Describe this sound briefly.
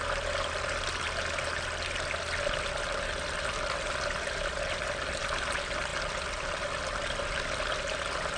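Steady rain, an even unbroken hiss of falling water picked up by a trail camera's microphone.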